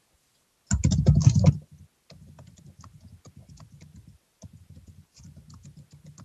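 Typing on a computer keyboard: a louder run of clicks about half a second in, then a steady stream of faint, irregular keystrokes.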